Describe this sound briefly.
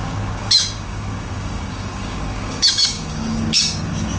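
Green-cheeked conures squawking.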